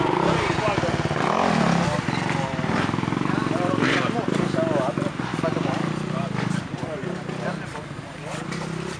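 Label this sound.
motorcycle engine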